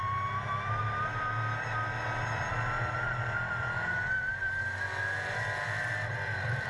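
Sportsman race car engine heard from inside the cockpit, pitch climbing steadily as the car accelerates out of a corner, then levelling off and easing slightly near the end as the driver lifts for the next turn.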